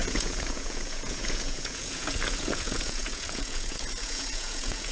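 Mountain bike ridden down dirt singletrack: a steady rumble of wind on the camera microphone and tyres running over the dirt, with the bike rattling and giving sharp clicks and knocks over bumps.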